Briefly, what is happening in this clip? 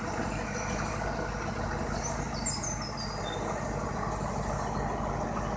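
Timber lorry's diesel engine running steadily to drive its hydraulic log-loader crane.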